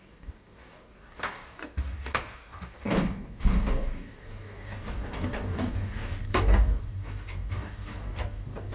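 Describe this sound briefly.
Old elevator running: a steady low hum from the car and machinery, broken by a string of clicks and knocks from its door and mechanism.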